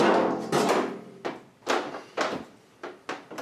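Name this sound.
handling knocks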